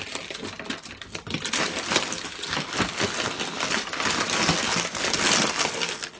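Plastic toy packaging crinkling and rustling as it is handled, growing quieter near the end.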